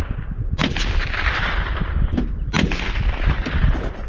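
Two rifle shots about two seconds apart, each a sharp crack followed by an echo that fades over about a second.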